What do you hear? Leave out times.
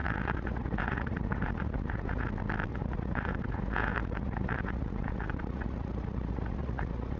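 Calidus gyroplane's engine idling, throttled back for a landing: a steady low drone.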